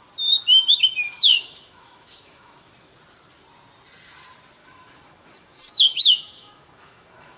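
A caged magpie-robin singing two short phrases of quick whistles that slide up and down, one about half a second in and another about five and a half seconds in.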